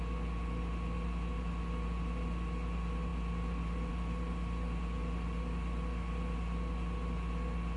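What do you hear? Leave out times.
Case IH Axial-Flow 7120 combine harvester running steadily with its engine idling.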